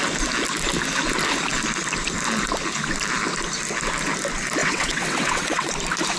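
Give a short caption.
River water running and trickling in a steady rush, with small scattered clicks over it.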